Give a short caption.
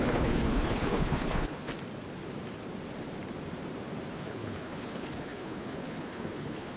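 Steady rushing of a mountain river running over stones, an even hiss of water.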